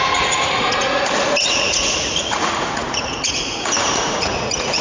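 Badminton doubles rally: several sharp racket hits on the shuttlecock, with sneakers squeaking on the gym floor.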